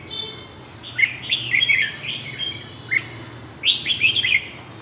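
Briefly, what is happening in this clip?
Red-whiskered bulbul singing.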